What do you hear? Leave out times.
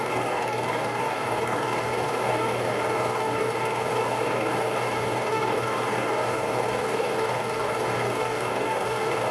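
An 8mm film projector running, a steady mechanical whir and clatter of the film transport that does not change with the pictures.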